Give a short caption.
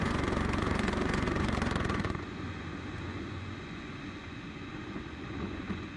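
The Rotax 912 UL four-cylinder boxer engine of a Chinook Plus 2 ultralight runs loud and steady in flight.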